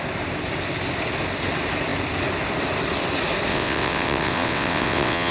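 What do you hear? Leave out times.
Motorboat under way at speed: a steady outboard-engine hum mixed with the rush of the hull and wake through the water, growing gradually louder as the boat comes closer.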